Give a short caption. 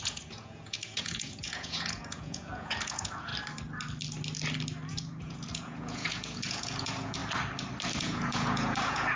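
Metal spoon stirring and mashing flour into mashed potato in a small clay bowl: soft scraping and squishing, with many light clicks of the spoon against the bowl.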